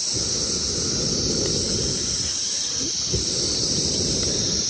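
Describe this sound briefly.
Steady high-pitched chirring of insects in the grass, starting abruptly a moment in, over a low rumbling noise.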